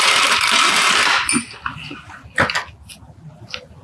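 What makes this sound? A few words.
sewing machine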